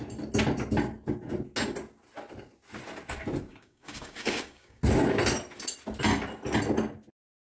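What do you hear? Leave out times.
An old cone-style shower tap, seized on, being worked loose by a gloved hand: irregular squeaks, scrapes and knocks of the metal tap and its fittings.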